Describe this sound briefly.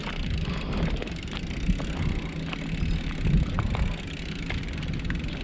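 Bicycle moving over a rough dirt road: a low rumble with scattered clicks and rattles from the bike.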